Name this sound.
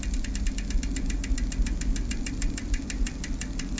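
ticking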